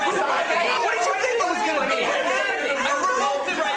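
Several people talking loudly over one another at once, an uproar of overlapping voices.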